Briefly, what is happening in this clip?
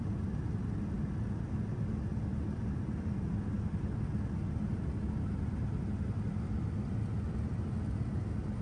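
Steady cabin noise of a Boeing 787-9 airliner in cruise: an even, deep rush of airflow and engine noise with no breaks.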